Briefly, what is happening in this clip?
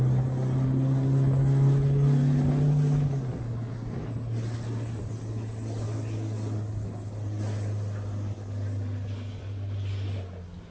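A small boat's outboard motor running under way.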